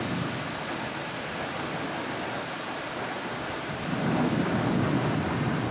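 Steady rain hissing through a thunderstorm, with a low rumble of thunder swelling about four seconds in.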